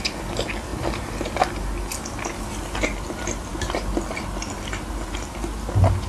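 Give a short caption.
Close-miked chewing of soft boiled pelmeni in cheese sauce: wet, sticky mouth smacks and small clicks at an irregular pace.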